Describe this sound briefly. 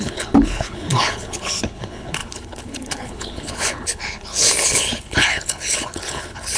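Close-up eating sounds of a man biting and chewing curried meat and rice off his hand: wet chewing, lip smacks and slurps.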